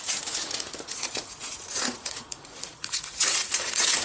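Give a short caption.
Plastic bags and newspaper crinkling and rustling as hands press and adjust them inside a cardboard box.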